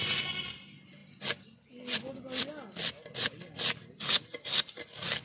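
Red onions being peeled and cut against an arivalmanai, an iron floor-mounted cutting blade: a longer rasping sound at the start, then a run of short crisp cuts, roughly two a second.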